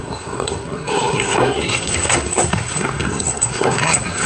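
Domestic cat purring faintly while it eats dry kibble from a bowl, with a few small crunching clicks.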